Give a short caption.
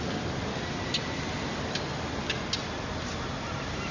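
Steady outdoor wash of wind and bay water.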